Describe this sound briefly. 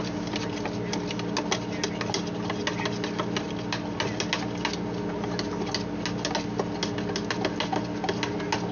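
A stainless steel spoon stirring lye solution in a small plastic cup, clicking rapidly and irregularly against the cup's sides and bottom, over a steady low hum.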